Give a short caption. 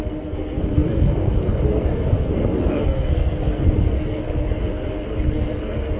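Wind buffeting the camera's microphone in paraglider flight: a continuous low rumble that swells and dips unevenly.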